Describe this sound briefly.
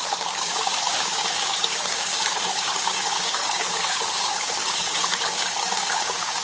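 Shallow stream water flowing and trickling steadily, a continuous even wash of sound with no pauses.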